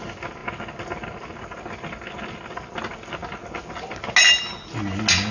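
Two sharp clinks of kitchenware about a second apart near the end, over a faint steady hiss, with a brief low hum between them.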